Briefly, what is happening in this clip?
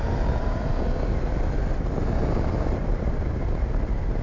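Motorcycle under way: its engine running beneath heavy wind rush on the camera microphone.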